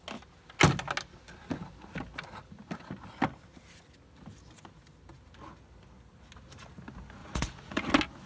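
Clicks and knocks of hands working the plastic intake plenum loose on a Chrysler 2.7 V6 engine: scattered sharp knocks, the loudest about a second in and two more near the end.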